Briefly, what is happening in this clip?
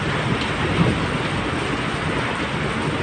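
Heavy rain pouring steadily, an even, unbroken hiss of rain falling on the street and nearby surfaces.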